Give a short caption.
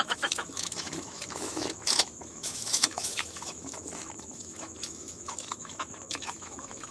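People eating with their hands: chewing and mouth smacking, with scattered small clicks and taps.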